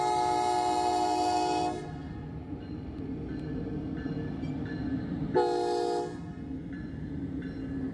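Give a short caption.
Amtrak locomotive horn sounding a chord of several notes in the pattern long, long, short, long, the standard signal for a grade crossing. Under the horn, the rumble of the approaching train grows steadily louder.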